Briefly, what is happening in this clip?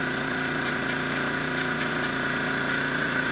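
Hot-water high-pressure washer running steadily: an even machine drone with several steady tones under the hiss of the water jet spraying against the stone.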